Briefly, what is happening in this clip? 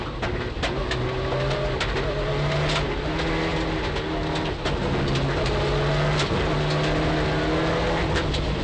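Mitsubishi Lancer Evolution IX rally car's turbocharged four-cylinder engine, heard from inside the cabin, running hard and revving up and dropping back repeatedly through the gears. Frequent sharp knocks come from gravel hitting the car.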